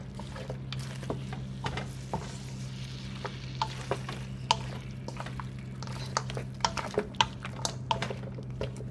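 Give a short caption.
Wooden spatula stirring a thick chicken and vegetable mixture in a nonstick wok, with irregular clicks and knocks of the spatula against the pan over a soft frying sizzle. A faint steady low hum runs underneath.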